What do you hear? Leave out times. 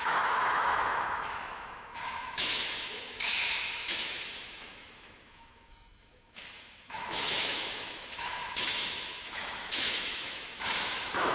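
A rally with a hard ball on a walled court: a quick, irregular series of sharp cracks as rackets strike the ball and it rebounds off the walls and floor, each crack ringing briefly in the hall.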